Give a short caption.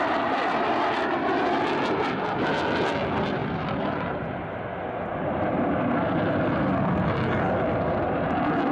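Eurofighter Typhoon's twin Eurojet EJ200 turbofans, loud jet noise from the fighter manoeuvring overhead.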